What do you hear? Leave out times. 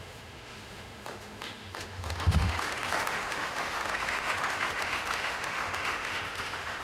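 Spectators applauding.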